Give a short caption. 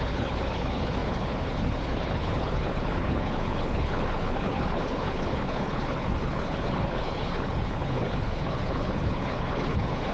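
Car driving through heavy rain: a steady hiss of rain and wet-road tyre noise, with a few dull thumps.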